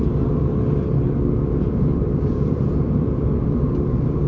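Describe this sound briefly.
Stockholm commuter train running along the track, heard on board.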